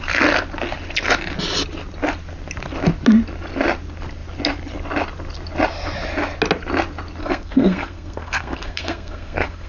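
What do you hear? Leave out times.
Close-up crunching and chewing as people bite into fresh lettuce-leaf wraps, a run of irregular crisp bites.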